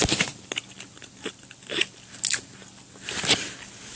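Close-up crunching and chewing of crunchy food, in several separate bites. The loudest comes right at the start, with others about two, two and a half and three and a half seconds in.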